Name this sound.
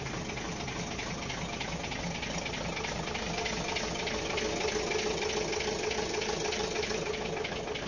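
truck engine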